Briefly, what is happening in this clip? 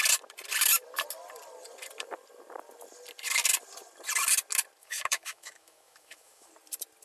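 Sped-up workshop handling sounds: scattered sharp clicks, taps and scrapes of wood and hand tools being picked up, set down and clamped, with short quiet gaps.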